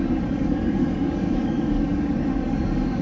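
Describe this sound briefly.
Steady jet engine and airflow noise inside the passenger cabin of a Boeing 767 in flight, heard from a window seat beside the wing engine.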